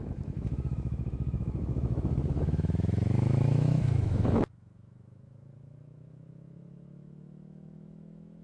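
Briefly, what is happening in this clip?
Kawasaki ER-6n parallel-twin engine through a full Akrapovic exhaust without its dB-killer, accelerating hard with its pitch rising, loud and slightly distorted.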